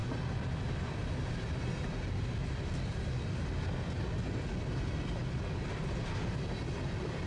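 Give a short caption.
Freight train of covered grain hopper cars rolling past at steady speed: a loud, continuous rumble with wheels clicking over the rail joints.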